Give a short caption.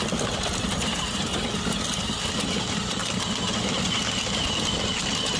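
Small electric motors of a street-sweeper prototype built on a ride-on toy jeep, running steadily with a whir and a rush of air as it rolls along the curb.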